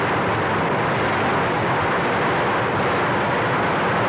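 Floodwater rushing in a swollen, muddy river: a steady, loud rush of noise that does not let up.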